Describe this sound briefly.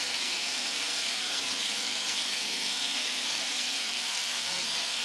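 Hydraulic wall saw's diamond blade cutting reinforced concrete.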